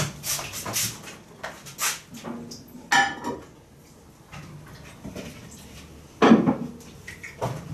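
Kitchen clatter: a plate and dishes clinking and knocking as they are handled, a string of separate knocks with a louder cluster near the end.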